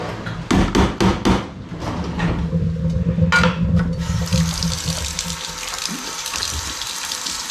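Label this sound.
water tap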